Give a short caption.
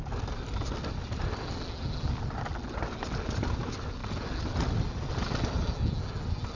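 Mountain bike rolling down a dirt trail: steady tyre noise and the bike rattling over the bumps.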